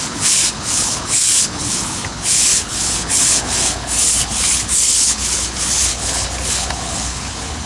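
Rhythmic rubbing or scraping strokes, about two to three a second, each a short hiss, over a steady low rumble.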